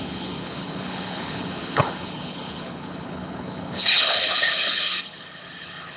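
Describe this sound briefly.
Sawmill breast bench circular saw running steadily.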